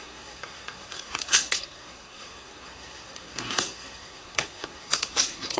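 Small metal parts and screws clinking and clattering on a workbench as a servo is fitted by hand onto a wiper motor. The clicks come in irregular clusters, about one and a half seconds in, near four seconds, and several in quick succession near the end.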